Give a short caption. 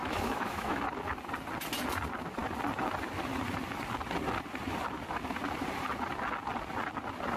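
Steady running noise of a passenger train heard from an open coach door: wheels rolling on the rails and wind rushing past the microphone, with a few sharp clicks.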